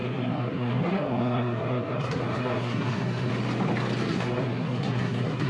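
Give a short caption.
Oyster work boat's engine running with a steady drone while a string of cultured oysters is hoisted out of the water.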